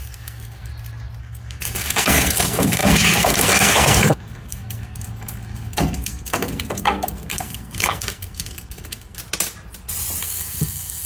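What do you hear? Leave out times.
Chicken sizzling on hot grill grates.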